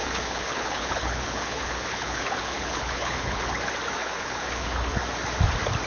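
River water flowing steadily, with a low rumble underneath and a couple of soft thumps near the end.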